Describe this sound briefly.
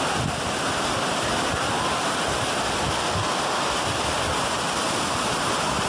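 Steady rushing of a waterfall, with gusts of wind buffeting the microphone a few times.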